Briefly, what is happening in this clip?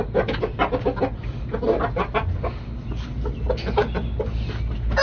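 Roosters crowing.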